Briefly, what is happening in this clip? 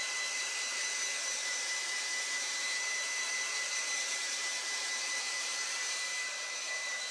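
Hair dryer running steadily over a wet watercolour painting to dry it: a steady rush of air with a high motor whine.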